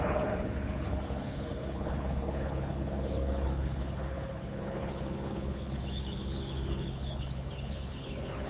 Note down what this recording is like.
Sonic exploration of areas affected by the planned federal motorway A100, Berlin. (SD702, Audio Technica BP4025)